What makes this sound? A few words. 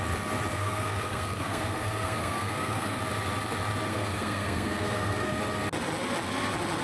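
electric chainsaw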